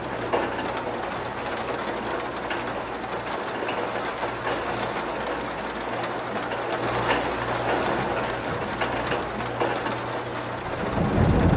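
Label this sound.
rain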